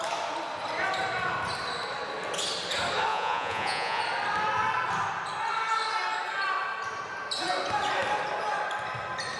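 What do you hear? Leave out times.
Basketball dribbling and sneaker footfalls on a hardwood gym floor under indistinct shouts and chatter from players and the bench, all echoing in a large hall.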